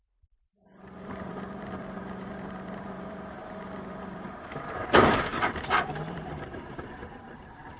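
Steady road and engine noise of a car driving on a highway, with a constant hum, heard from inside the cabin. About four and a half seconds in comes a sudden loud bang, followed by a smaller one about a second later.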